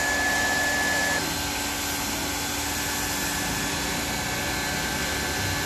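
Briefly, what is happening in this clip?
Hot-air plastic welding gun running steadily with a constant whine, its hot air melting polypropylene welding rod into a tank seam.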